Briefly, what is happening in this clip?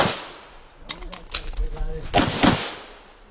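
Grand Power X-Caliber 9mm pistol fired in quick pairs of shots, pair after pair with short pauses between them, as the shooter moves through a stage.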